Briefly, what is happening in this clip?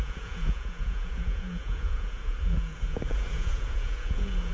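Water rushing and a heavy rumble as a rider slides feet-first through a fiberglass water slide tube and out into the splash-down runout. A few wavering low tones and knocks sound now and then.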